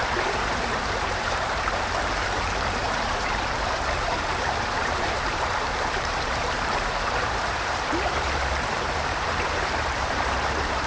Cedar Creek Park, Parkway Boulevard, Allentown, PA, USA - Cedar Creek Park (Ott Street)
This was recorded at night next to the creek that runs through Cedar Creek Park. There was no foot traffic but a decent amount of automobile traffic. It was recorded with a Sony recorder.